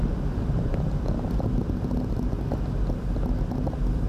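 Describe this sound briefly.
Car cruising at steady speed, heard from inside the cabin: an even low rumble of tyres and engine with a steady hum.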